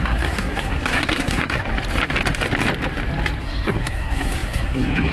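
Plastic vapour-barrier sheet of a car door crinkling and rustling as it is handled and pressed back onto the door, with many small crackles.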